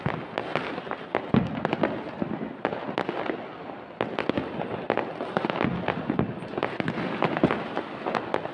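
Many fireworks and firecrackers going off at once: a dense, irregular clatter of bangs and crackles with no break, with sharper bangs about one and a half seconds in and again near the end.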